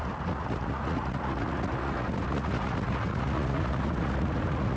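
Steady low rumble and wind noise of a moving car.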